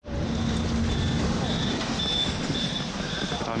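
Large bus engine idling with a low steady hum. A faint high beep repeats about twice a second over it.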